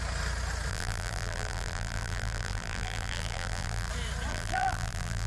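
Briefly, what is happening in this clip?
Engine of a self-propelled high-clearance boom sprayer running steadily as the machine drives along, its note shifting several times.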